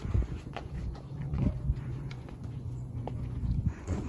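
Light footsteps on paving stones, heard as scattered short clicks, with a low steady hum from about a second in until near the end.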